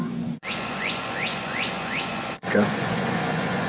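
A bird calling: five short rising chirps, about three a second, set between two abrupt breaks in the sound.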